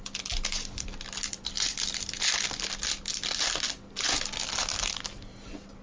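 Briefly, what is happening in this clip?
Foil wrapper of a pack of baseball cards crinkling and tearing as it is ripped open by hand.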